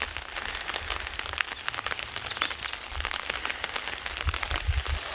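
Outdoor ambience: small birds chirping now and then over a light, crackling patter, with a low rumble of wind on the microphone that grows near the end.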